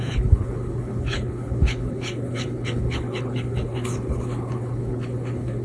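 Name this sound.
marker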